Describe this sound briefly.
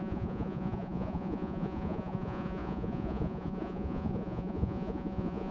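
Steady wind rush on a microphone mounted outside a fire truck, over engine and tyre noise as the truck drives at highway speed.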